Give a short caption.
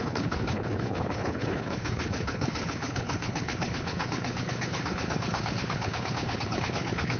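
A homemade grandong farm truck's single-cylinder diesel engine running steadily while the truck drives along, a rapid, even chugging beat.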